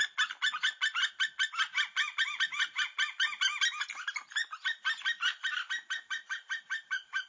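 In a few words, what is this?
eagle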